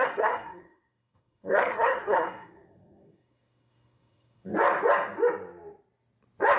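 A German Shepherd barking in four short volleys of a few barks each, with brief pauses between them, reacting to what is on the television.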